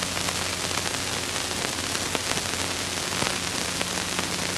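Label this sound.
tape hiss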